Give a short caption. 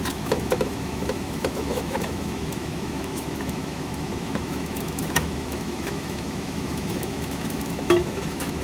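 Scattered clicks and light knocks of wiring and plastic parts being handled and tucked away, over a steady low hum.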